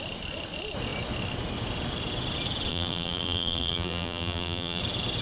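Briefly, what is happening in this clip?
Night-time insect chorus.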